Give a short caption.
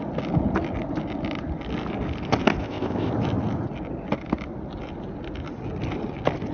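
Longboard wheels rolling over rough concrete.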